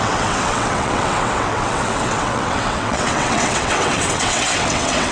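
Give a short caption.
Demolition excavator working, its engine and hydraulics running steadily.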